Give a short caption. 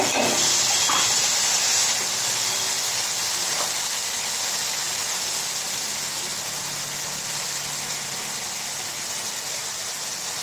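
Ground onion, garlic, ginger and chilli paste sizzling in hot oil in a pan, a steady frying hiss.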